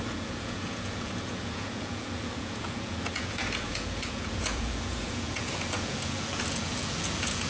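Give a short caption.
Toyota MR2 plastic side vent panel being worked off the body by hand: scattered clicks and rattles of the panel and its retaining clips.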